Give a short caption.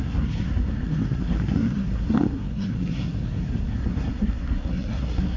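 Harley-Davidson Milwaukee-Eight 114 V-twin engine of a 2021 Road King Special running steadily under way at low speed, heard from the rider's position, with occasional sharp clicks.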